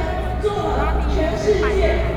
Jinan Rd., Zhongzheng Dist. - speech
Occupy Taiwan Legislature, Walking through the site in protest, Traffic Sound, People and students occupied the Legislature
Binaural recordings